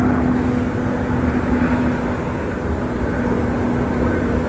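A steady, low engine hum over a rumbling background.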